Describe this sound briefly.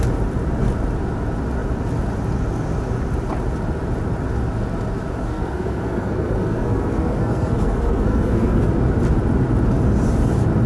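Engine and road noise of a car being driven, heard from inside the cabin through a dash cam's microphone.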